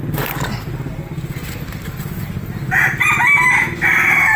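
A rooster crowing once, starting about three seconds in and lasting about a second and a half, over a steady low hum.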